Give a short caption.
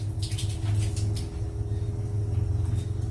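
Glass-lidded pan of curry heating toward the boil.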